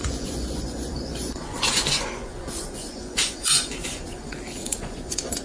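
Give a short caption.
Sharpening stones and the KME stone holder being handled during a stone change: scattered clicks, knocks and clinks of metal and stone.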